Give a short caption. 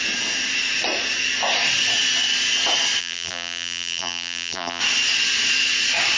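Mini coaxial RC helicopter's small electric motors whining steadily in flight. A series of sharp knocks sounds over it.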